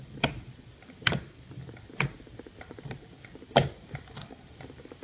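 Fingertips poking into a very wet, jiggly slime, giving several short sticky pops and clicks at irregular intervals, the loudest about three and a half seconds in.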